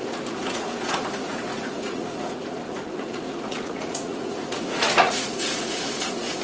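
Cut green beans poured from a stainless-steel colander into a pot of boiling water: scattered soft splashes and metal clinks over a steady hum, with the loudest clatter about four and a half seconds in.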